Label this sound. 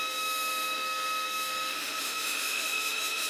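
belt grinder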